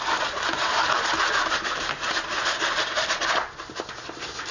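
Rubbing and scraping as a diamond painting canvas is handled and turned over: a dense run of quick scratchy strokes that eases off sharply about three and a half seconds in.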